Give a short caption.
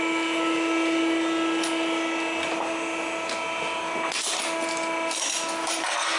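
Hydraulic wire-rope crimping press running.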